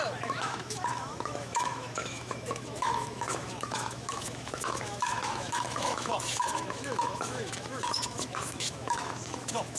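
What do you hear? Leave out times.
Pickleball paddles striking a hard plastic ball: many short, sharp pops at irregular intervals. People talk in the background.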